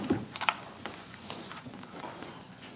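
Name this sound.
hiss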